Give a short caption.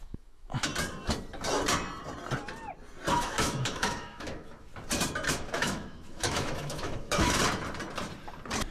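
Scrap metal clanking, knocking and scraping as a metal frame is forced into a pickup bed heaped with scrap.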